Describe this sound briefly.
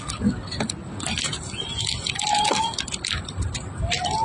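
Cardboard crackling and rustling as a baby macaque paws and scratches at a box.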